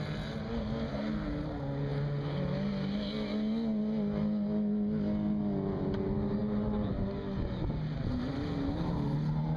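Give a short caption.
Race car engines on a dirt track, revving up and down over and over as the cars accelerate and lift through the corners, with more than one engine heard at once at times.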